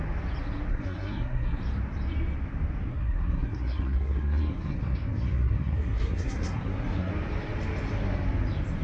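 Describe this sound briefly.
Outdoor ambience: a steady low rumble like distant traffic or wind, with many short high chirps or ticks over it.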